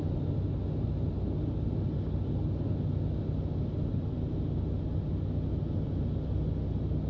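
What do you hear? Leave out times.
Steady low rumble of road and engine noise inside a moving car's cabin.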